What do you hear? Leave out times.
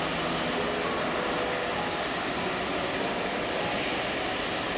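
Four-engine Airbus A380 jet at taxi power, with Rolls-Royce Trent 900 engines, making a steady, even rumble and hiss that does not rise or fall, mixed with heavy rain.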